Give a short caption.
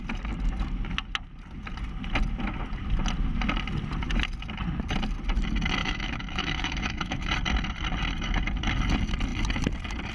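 Strong wind buffeting the action-camera microphone, over the rush and hiss of water spraying off the hull of a Hobie Cat 16 catamaran planing fast in high wind.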